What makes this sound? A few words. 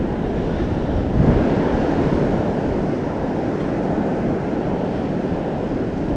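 ocean waves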